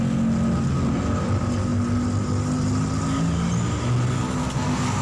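A motor engine running close by, loud and steady, its pitch shifting up and down a few times.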